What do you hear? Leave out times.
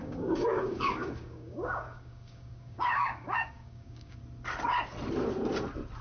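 Dogs barking repeatedly in short bursts, set off by chihuahuas at the gate, over a steady low hum.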